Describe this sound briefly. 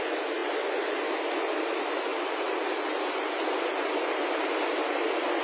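Shallow rocky stream rushing and splashing over stones in a steady, unbroken rush of water.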